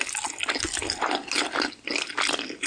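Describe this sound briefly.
Close-miked binaural eating sounds: chewing pesto pasta, with wet, sticky mouth sounds and a steady stream of small clicks throughout.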